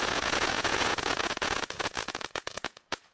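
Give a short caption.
Shogun Tailgate Party 500-gram firework fountain burning with a dense, steady crackle and a few sharper pops.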